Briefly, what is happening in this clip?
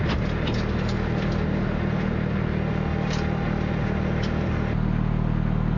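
Diesel tractor engines running steadily under load while clearing snow. First a tractor driving a snowblower.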